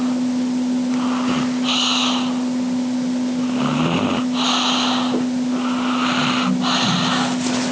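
A sleeping child breathing heavily and slowly, a soft breath every two to three seconds, over a steady low hum.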